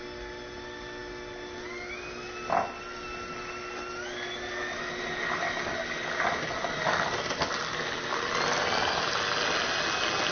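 Electric hand mixer whipping egg whites and sugar in a glass bowl: a steady motor whine that steps up in pitch twice as the speed is raised, with the whisking noise growing toward the end. A brief knock about two and a half seconds in.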